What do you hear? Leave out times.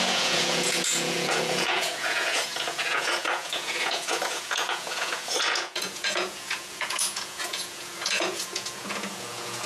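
Scratches, taps and clicks of hand marking tools on a pine board: a steel square set down and a wooden marking gauge scribing lines.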